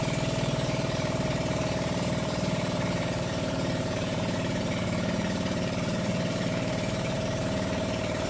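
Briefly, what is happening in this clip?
Small boat's engine running steadily at an even speed as the boat motors along a calm channel, a constant drone that neither rises nor falls.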